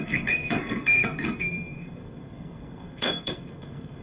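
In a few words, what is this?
teaspoon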